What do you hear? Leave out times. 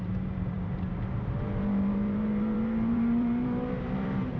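Honda Civic VTi's 1.6-litre B16 VTEC four-cylinder heard from inside the cabin on track, revving high through the gears: its pitch climbs under acceleration and drops at each upshift, over steady road and wind noise.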